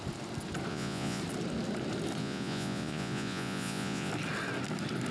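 Hard plastic wheels of a child's ride-on toy truck rolling over a concrete sidewalk: a steady rough rolling noise with scattered clicks, slowly growing louder as it comes closer.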